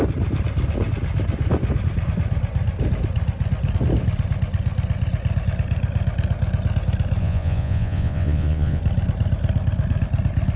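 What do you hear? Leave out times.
Harley-Davidson CVO Ultra Classic's 110 cubic inch Screamin' Eagle V-twin idling steadily.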